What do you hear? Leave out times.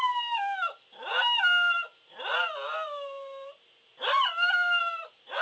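Pembroke Welsh Corgi howling.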